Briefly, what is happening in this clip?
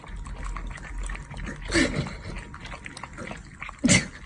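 Golden retriever puppies tugging at a toy in their mouths: faint mouthing and small clicks.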